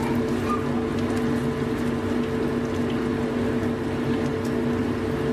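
A steady mechanical hum of a running motor with two held tones, over faint crackling of tempe mendoan deep-frying in oil.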